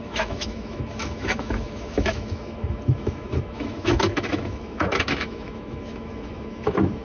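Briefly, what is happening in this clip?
Cardboard box and black plastic AutoPot tray and pot parts being handled: scattered clicks, knocks, scrapes and rustles of plastic against cardboard.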